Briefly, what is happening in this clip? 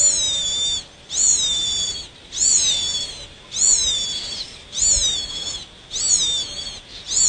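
Songbird nestlings begging from the nest.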